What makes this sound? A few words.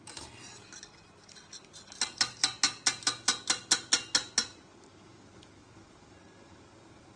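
kitchen utensil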